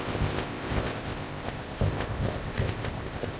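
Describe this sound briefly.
A cardboard trading-card box and its wrapping being opened by hand: scattered crinkling and small clicks.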